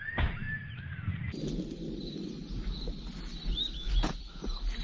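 A single sharp gunshot crack about half a second in, with thin, gliding whistling-duck whistles around it. After that come scattered high chirping bird calls.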